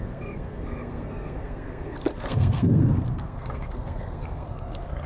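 Water sloshing and splashing at the side of a small boat as a hooked catfish thrashes alongside, with a short, louder burst of splashing about two and a half seconds in.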